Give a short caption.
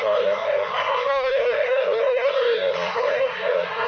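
Federal Signal Thunderbolt outdoor warning siren sounding the wail signal with its horn rotating: a loud, steady two-note tone slowly falling in pitch.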